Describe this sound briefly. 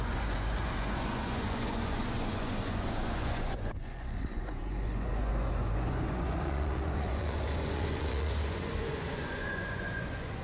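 Steady street traffic noise with a low rumble, from a coach bus driving past close by and other road traffic.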